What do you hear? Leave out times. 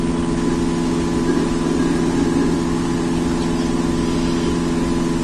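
Steady low hum made of several even tones.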